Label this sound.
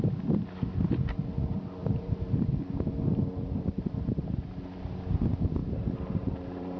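paramotor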